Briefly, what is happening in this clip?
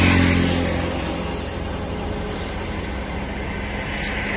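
Car running along a road, a steady low engine and road hum, as heard from inside.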